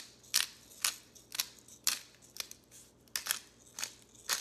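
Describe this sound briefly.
Disposable black pepper grinder bottle twisted by hand.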